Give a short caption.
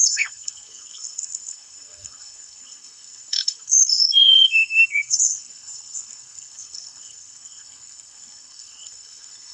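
A brown-chested jungle flycatcher singing.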